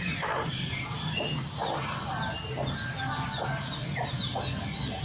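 Chickens clucking faintly, in short scattered calls, with a few small bird chirps among them.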